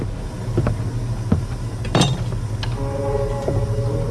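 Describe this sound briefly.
Scattered metallic clinks and knocks of cookware.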